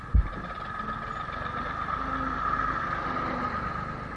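Tractor engine running as it passes close by, its noise swelling toward the middle and easing off, over the steady running of the rider's own motorbike. A single sharp low thump about a third of a second in.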